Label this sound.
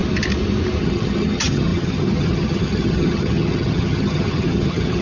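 side cutters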